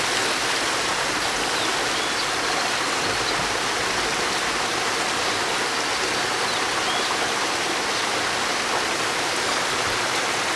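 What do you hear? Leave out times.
Steady rushing of a flowing stream.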